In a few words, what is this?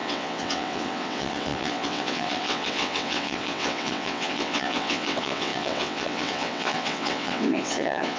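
whisk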